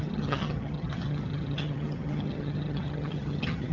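Steady low background rumble with a few faint, short clicks and smacks from a man chewing a mouthful of food.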